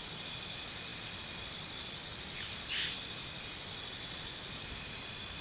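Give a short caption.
Insects calling.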